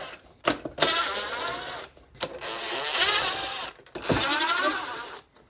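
Cordless power driver backing out the screws that hold a plastic part on a dirt bike's subframe, in several short runs, each one spinning up with a rising whine.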